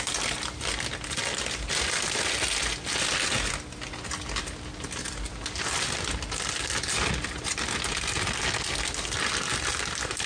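Clear plastic bag crinkling and rustling in irregular bursts as a new connecting rod is unwrapped from its packaging; the crinkling stops a couple of seconds before the end.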